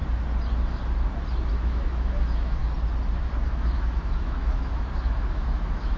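Steady background ambience: a low rumble and a hiss, with faint short high chirps scattered through it.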